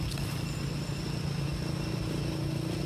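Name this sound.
vehicle engine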